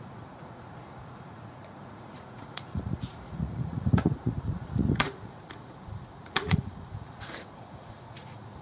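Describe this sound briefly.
Insects trilling steadily at a high pitch over the quiet, steady hum of a Panasonic F-1208 12-inch oscillating table fan running.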